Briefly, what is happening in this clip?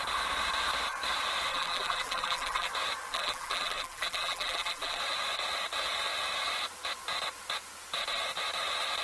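Steady loud static-like hiss, flickering with brief dropouts throughout.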